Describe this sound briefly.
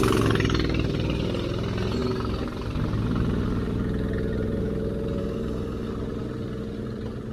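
270 cc go-kart engine running at idle.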